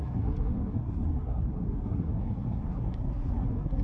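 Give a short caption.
2005 Ford Mustang GT's 4.6-litre V8 heard from inside the cabin, accelerating: the engine note rises in pitch several times, each rise breaking off and picking up lower as it pulls through the gears of the manual gearbox.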